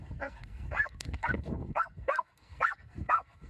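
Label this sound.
dog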